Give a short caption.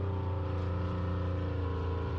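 Modified pulling truck's engine running under full load as it drags a weight-transfer sled.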